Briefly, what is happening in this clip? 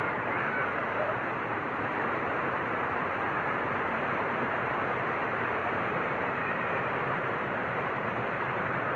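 River water rushing steadily over a concrete weir spillway.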